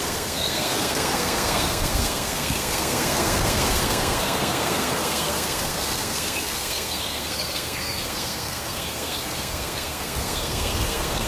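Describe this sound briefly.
Wind blowing through trees.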